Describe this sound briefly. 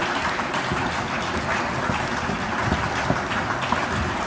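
Audience applauding, a steady round of clapping that goes on without a break.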